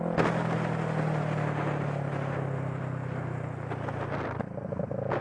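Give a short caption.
Motorcycle engine pulling away through the gears.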